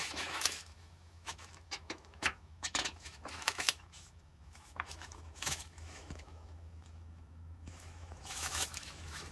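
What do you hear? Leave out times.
Irregular crunches, scrapes and rustles of someone moving about and handling things in a small room, over a low rumble of the phone being handled.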